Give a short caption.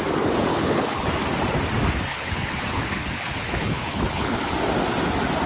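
River water rushing steadily over a low concrete weir, a constant whitewater noise, with wind buffeting the microphone.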